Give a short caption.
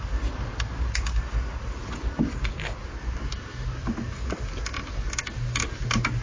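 Hard plastic clicks and taps as a replacement mirror turn-signal lamp and its wiring connector are handled and fitted into a Toyota Prius door mirror housing.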